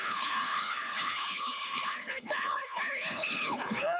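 A crowd of children shouting and cheering close by, many high voices overlapping at once, with a short dip in the din about halfway through.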